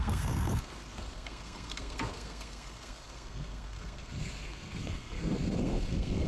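Wind buffeting the microphone of a camera on a moving bicycle, a low rumbling rush. About half a second in it drops abruptly to a quieter stretch with a few sharp clicks, and the rumble builds again near the end as riding picks up.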